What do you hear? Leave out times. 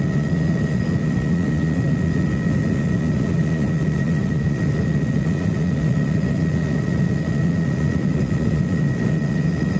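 Helicopter in cruising flight heard from inside the cabin: a steady drone of engine and rotors, with a strong low hum and a thin high whine over it.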